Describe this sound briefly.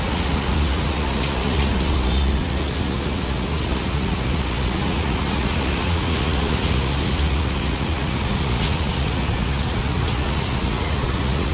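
Busy road traffic: a steady mix of bus, car and motorbike engines and tyres.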